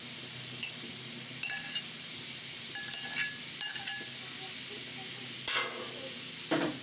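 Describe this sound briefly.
Thinly sliced chicken sizzling on a hot Blackstone flat-top griddle.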